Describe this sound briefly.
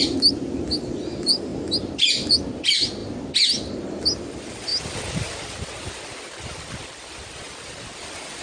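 Red-whiskered bulbul nestlings begging with a rapid run of short, high cheeps while being fed, over a steady low rumble.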